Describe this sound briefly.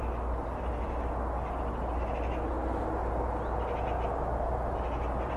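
Steady open-air ambience: a low wind rumble and an even rush, with many short bird calls scattered throughout.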